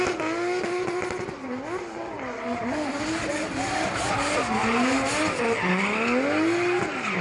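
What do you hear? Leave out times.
Heavily tuned, turbocharged Toyota Supra doing donuts: the engine revs climb and drop again and again as the throttle is worked, with the rear tyres spinning and squealing on the tarmac.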